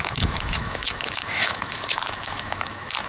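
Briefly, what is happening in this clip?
A person chewing and biting into food close to the microphone, with a plastic food wrapper crinkling in the hands: a scatter of small crunches and crackles.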